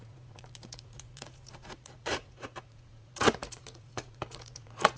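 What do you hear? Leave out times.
Cardboard toy-box packaging and its clear tape being handled and torn apart by hand: irregular rustling, ripping and sharp clicks in bursts, over a steady low hum.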